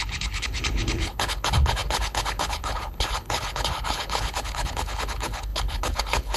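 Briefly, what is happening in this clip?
Folded-paper origami button toys being pressed over and over, giving rapid soft clicking and rustling of paper.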